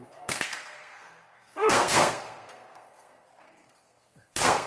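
Glock 9mm pistol firing three single shots: the first two about a second and a half apart, the third more than two and a half seconds later. Each is a sharp crack with a short fading tail.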